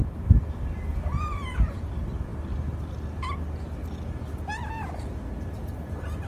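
Cats meowing: three short, high meows about a second and a half apart, with a faint fourth near the end. Two dull thumps come at the very start and are the loudest sounds.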